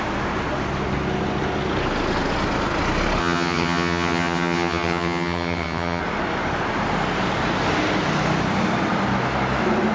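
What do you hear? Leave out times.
City street traffic with diesel city buses: bus engines running over steady road noise, the engine pitch shifting now and then.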